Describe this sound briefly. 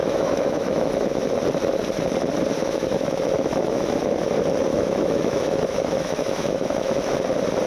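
Steady rushing of heavy rain and running water.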